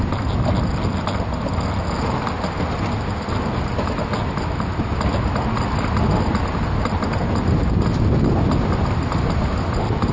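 Bicycle riding over a concrete path, heard through a handlebar-mounted GoPro Hero 2: steady low rumble and wind noise with a constant run of small rattling knocks from the bike and camera mount, a little louder about seven and a half seconds in.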